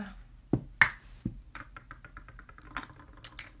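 Small hard plastic makeup containers being handled and rummaged through: a few sharp clicks and knocks in the first second and a half, then a run of faint rapid ticks and one more click near the end. A word trails off at the start.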